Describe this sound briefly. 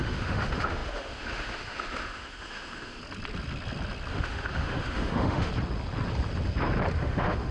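Wind buffeting the microphone of a camera on a mountain bike riding fast downhill, with the tyres rolling over loose dirt and rocks and short knocks and rattles as the bike hits bumps.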